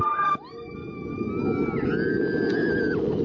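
Coaster riders screaming: a short high-pitched cry, then a long held scream that jumps higher partway through. Under it runs the steady rush of the moving train and wind, growing louder.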